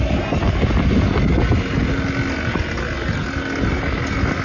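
Low, uneven rumble of a spinning children's airplane fairground ride, with wind buffeting the microphone.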